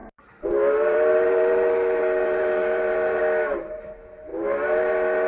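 Steam locomotive's chime whistle sounding two long blasts of about three seconds each, several notes together in a chord that sags in pitch as each blast cuts off.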